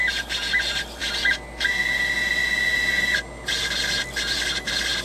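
Stepper motors of a Lumenlab micRo CNC router whining as they drive a marker through lettering: a high, steady whine that starts and stops with each move, in short bursts of motion and one longer run of about a second and a half.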